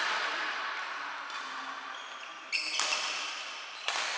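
Badminton rackets hitting the shuttlecock in a rally, several sharp hits about a second apart with a short squeak now and then, echoing in a large hall.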